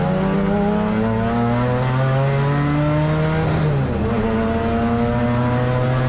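Saloon race car's engine heard from inside the cockpit, accelerating with its pitch climbing steadily, then one upshift about three and a half seconds in drops the revs before it climbs again.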